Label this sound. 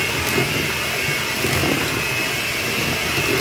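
hand mixer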